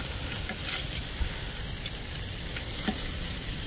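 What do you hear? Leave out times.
Lamb chops and burgers sizzling on the hot grate of a Weber charcoal kettle grill, a steady hiss. Now and then the metal tongs click against the grate as pieces are moved.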